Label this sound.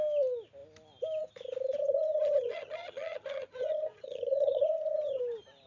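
dove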